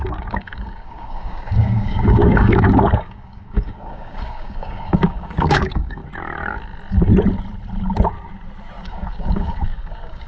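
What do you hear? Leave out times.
Scuba diver's breathing heard underwater.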